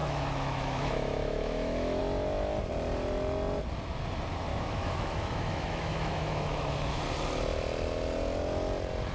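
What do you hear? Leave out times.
KTM 690 SMC R's single-cylinder LC4 engine accelerating on the road, its note climbing in several long pulls and dropping back between them.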